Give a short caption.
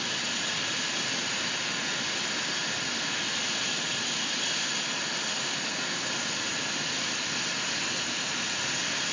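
A Eurocopter EC135 air-ambulance helicopter running on the ground, its turbine engines and rotors making a steady, even whine and rush throughout.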